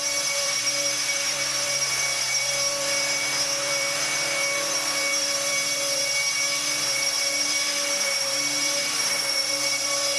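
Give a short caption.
Align T-Rex 600 electric RC helicopter running at a steady head speed as it lifts off and hovers: a constant high whine from the electric motor and gearing over the whoosh of the rotor blades.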